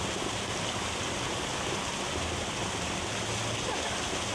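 Fountain water jet spraying up and splashing down onto a wooden deck: a steady rushing hiss of falling water.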